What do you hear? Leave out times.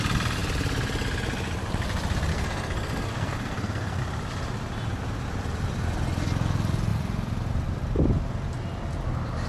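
Road traffic on a town street: a steady low rumble of engines.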